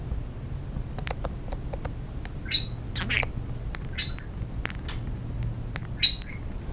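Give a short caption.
Budgerigar chattering at its reflection in a mirror: scattered short chirps, squawks and clicks, with a few brief high whistled notes.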